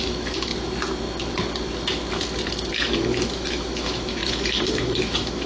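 Pembroke Welsh Corgi gnawing a buffalo rib bone: irregular crunches and wet clicks of teeth on bone and meat.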